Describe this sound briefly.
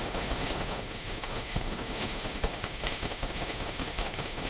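Turkey thighs sizzling steadily as they brown in hot oil in a pan, over the fine rapid ticking of a wire balloon whisk beating egg yolks and sugar in a glass bowl, with a few sharper clinks of the whisk on the glass.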